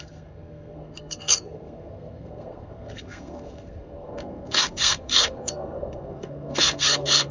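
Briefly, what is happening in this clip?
Cordless drill/driver with a hex bit running in short bursts, with a few longer runs, driving in the retaining bolts of a manual locking hub. A steady low hum sits underneath.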